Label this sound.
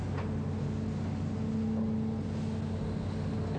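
excavator engine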